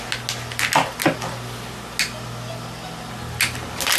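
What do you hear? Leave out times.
Clear plastic bags crinkling, with irregular clicks and taps as hands press a small handheld heat sealer's clamp shut on them to seal the bags.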